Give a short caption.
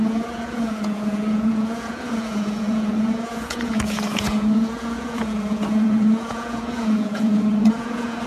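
Stair-climbing machine's motor running with a steady whine.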